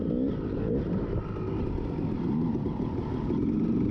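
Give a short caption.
Dirt bike engine heard up close from the riding bike itself, its pitch climbing and dropping again and again as the throttle is opened and closed through the gears on a dirt trail.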